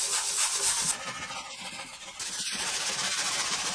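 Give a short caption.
Repeated hand rubbing on wood: a pad wiping hardwax oil into a cabinet's wooden surface.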